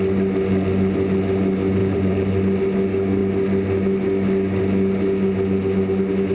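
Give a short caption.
Lazair III ultralight's twin small two-stroke engines running steadily at high power through the takeoff roll and lift-off, a loud, even drone that holds the same pitch throughout.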